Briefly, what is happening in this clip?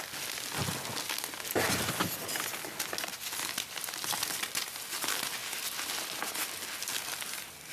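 Hands crushing and squeezing crumbled reformed gym chalk, a dense, irregular crackling crunch of chalk chunks and powder breaking between the fingers.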